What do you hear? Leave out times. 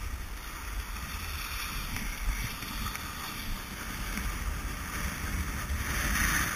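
Skis sliding and scraping over packed snow, with wind buffeting the action camera's microphone.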